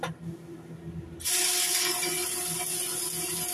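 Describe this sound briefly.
Arc welding inside a steel crane box girder.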